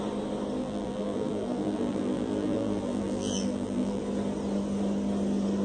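A steady machine hum with a strong low tone that holds at one pitch. A brief high chirp comes about three seconds in.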